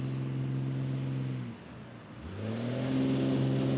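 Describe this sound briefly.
Dodge Ram pickup's 12-valve Cummins diesel under acceleration.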